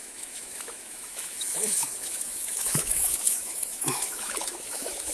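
Steady outdoor background of high insect buzz and trickling water, with a sharp knock about three seconds in and two brief, faint vocal sounds.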